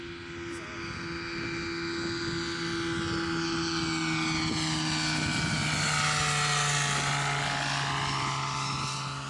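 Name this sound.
ultralight aircraft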